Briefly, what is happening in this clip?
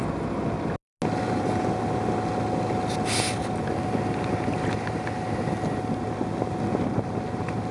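A fishing boat's engine running steadily with a constant hum, mixed with wind noise on the microphone.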